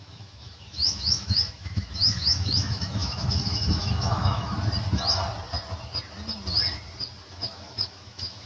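Small birds chirping: many short, high chirps in quick runs, thickest about one to three seconds in and again near the end.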